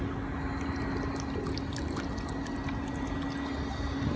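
Pond water splashing and dripping around a small model boat's hull as it is set in and lifted out at the water's edge, with scattered small drips. A steady low hum runs underneath.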